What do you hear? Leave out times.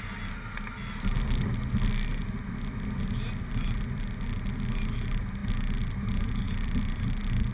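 Cessna 150's four-cylinder Continental O-200 engine running at low power, with wind rush over the airframe, heard from inside the cockpit through a landing approach, touchdown and rollout.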